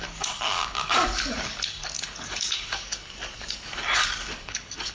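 Cooked bamboo shoot being peeled by hand, its fibrous husk crackling and tearing in a run of short, sharp snaps. A brief falling whine sounds about a second in.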